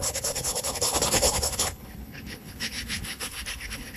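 A pencil scratching on textured paper in rapid back-and-forth shading strokes. After about two seconds the strokes carry on more faintly.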